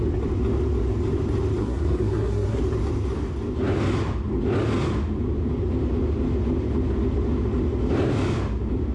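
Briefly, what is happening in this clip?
Dirt late model race car's V8 engine running steadily on a check start after sitting; it sounds good.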